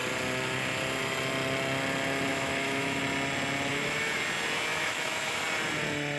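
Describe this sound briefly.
Portable fire pump's engine running at high revs while pumping water into the hoses.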